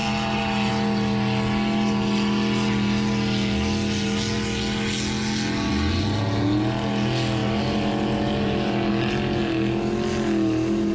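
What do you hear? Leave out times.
Off-road vehicle engine running hard at high, nearly steady revs.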